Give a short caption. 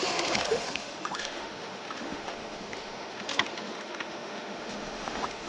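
Steady rush of river water flowing over a riffle, with a few scattered light clicks from the rod and baitcasting reel being handled.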